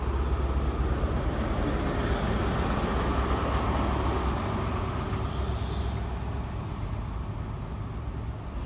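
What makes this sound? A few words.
diesel train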